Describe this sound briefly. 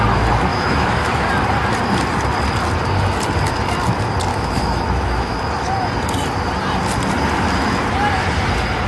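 Open-air ambience at a soccer game: a steady murmur of people talking, with faint voices calling out now and then.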